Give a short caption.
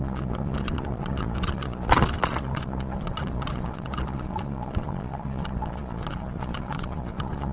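Bicycle riding along a path, with a steady rumble of wind buffeting the microphone and tyre and road noise.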